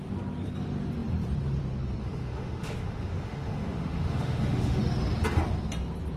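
Steady low rumble of street traffic and engines, with a few sharp metal clinks of cooking utensils against a large steel tawa, one about three seconds in and two more near the end.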